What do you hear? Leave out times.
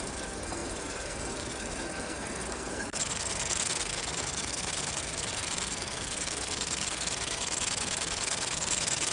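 CNC vertical machining centre milling a metal tool-holder blank: steady cutting noise, an even hiss with a high, steady whine.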